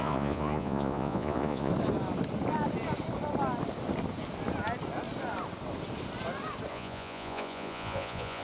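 Wind buffeting the microphone over outdoor ski-slope ambience, with many distant voices calling and chattering throughout.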